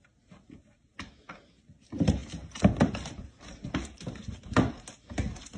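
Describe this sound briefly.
Two cats play-fighting on a hardwood floor.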